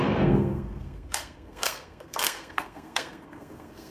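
A Spanish Mauser FR8 bolt-action rifle shot fired just before, its report ringing and dying away in the indoor range over the first second. Then five sharp metallic clicks over about two seconds as the bolt is worked to eject the spent case and chamber the next round.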